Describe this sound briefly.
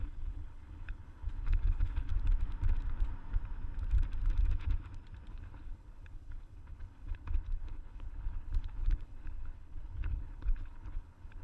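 Mountain bike riding a dirt singletrack, heard from a camera on the bike or rider.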